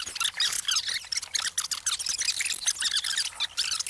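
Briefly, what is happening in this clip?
Water splashing and pouring: a continuous rush packed with many small irregular splashes.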